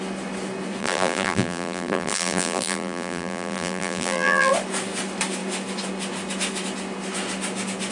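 A house cat meows once, a short call rising and falling in pitch, about four seconds in. Around it come scratchy strokes of a paintbrush working on canvas, the loudest about one and two and a half seconds in, then a run of quick light dabs.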